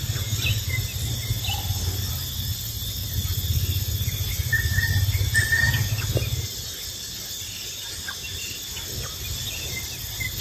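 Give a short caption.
Steady insect chorus, with a few short high chirps.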